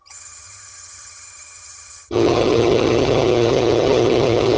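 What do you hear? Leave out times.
Clicks and knocks of tooling being handled at the lathe's quick-change tool post.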